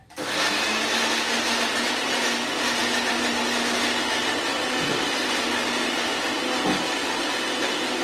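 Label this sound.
mixer grinder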